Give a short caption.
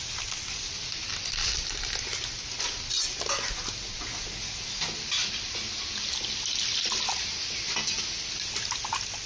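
Plastic packet of semolina rustling as it is opened and tipped out, with the grains pattering into an aluminium bowl and scattered light knocks of the metal bowls being handled.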